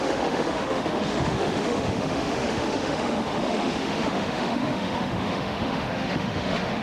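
Freight train cars rolling past at close range: a steady rumble and rattle of steel wheels on the rails, with the last cars going by near the end.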